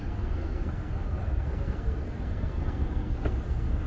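Escalator running, a steady low mechanical rumble heard while riding it, with a faint click near the end.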